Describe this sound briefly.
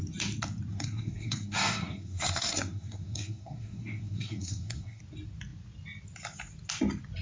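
Stickerless plastic 3x3 Rubik's cube being turned by hand.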